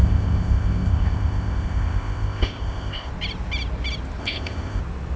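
A bird calling a quick run of about seven short, high chirps midway through, over a steady low background hum.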